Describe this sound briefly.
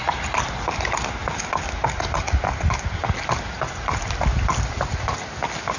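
Horse walking on concrete and tarmac.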